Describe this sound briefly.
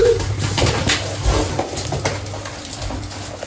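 Handling noise: a cardboard box and plastic bags shifted about on a kitchen counter, giving scattered knocks and rustles.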